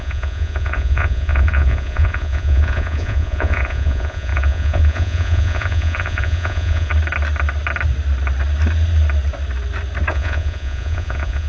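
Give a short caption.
Suzuki SJ413's 1.3-litre four-cylinder engine running with a low, steady rumble as the jeep crawls over a rough, muddy trail, with frequent short knocks and rattles from the body and suspension over the bumps.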